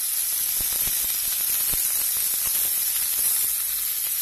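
Flour-dredged carp steaks frying in hot sunflower oil in a pan, second side down: a steady sizzle with scattered small pops and crackles.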